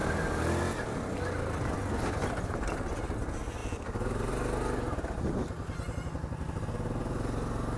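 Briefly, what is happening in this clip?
ATV engine running as the quad is ridden over a rocky dirt trail.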